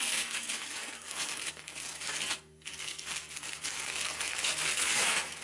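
Tissue paper crinkling and rustling as it is pulled and torn open around a wrapped handbag, with a short lull about halfway and louder rustling near the end.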